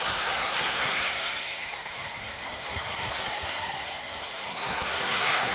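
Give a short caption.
Small waves breaking and washing up a sandy beach.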